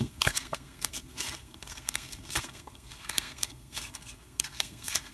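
Paper pages of a thick booklet being flipped and thumbed through by hand: a run of short, irregular rustles and crisp flicks.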